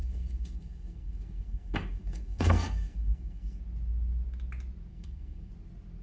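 Wooden strip being handled on a workbench: two short knocks about one and a half seconds in as it is lifted, then a few faint ticks, over a steady low hum.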